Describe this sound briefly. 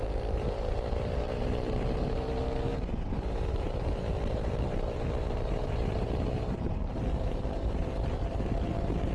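Honda CRF300L's single-cylinder engine accelerating through the gears, heard from on board.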